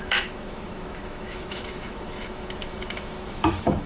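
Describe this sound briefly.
Wooden workpieces being handled and fitted together, with scattered knocks and clicks of wood and tool parts.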